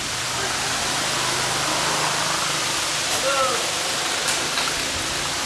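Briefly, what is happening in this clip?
Steady outdoor rushing noise with a few short chirps and a faint low hum.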